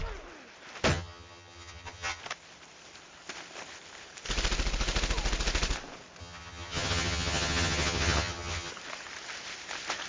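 Gunfire: two sharp single shots about a second apart, then two long bursts of rapid machine-gun fire, each about a second and a half, with a second's pause between them.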